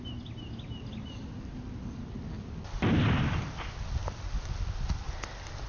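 A single loud gunshot about two and a half seconds in, with a short rumbling tail. Before it a bird chirps faintly four times, and after it come scattered crackles of footsteps in dry leaves and brush.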